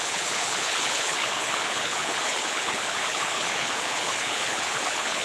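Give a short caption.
Small waterfall cascading down a stepped rock face: a steady rushing of water.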